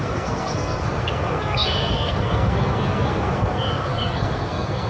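Airbus A321 jet airliner rolling along the runway after touchdown, a steady rumble of engine and rolling noise. Over it, a bird chirps close by in quick runs of short chirps.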